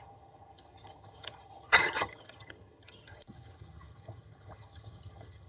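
A brief loud noise about one and a half seconds in, then the faint, irregular bubbling of a pot of water with corn cobs boiling on a portable gas stove.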